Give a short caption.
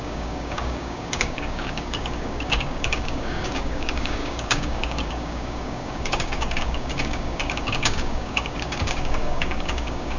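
Typing on a computer keyboard: irregular keystrokes in short runs with pauses between them.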